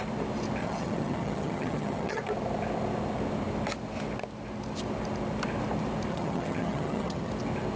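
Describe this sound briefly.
Small metal and plastic parts of a KSC Glock 18C airsoft pistol's frame and trigger group clicking and clinking as they are handled and set down on a wooden table, scattered light clicks over a steady low hum.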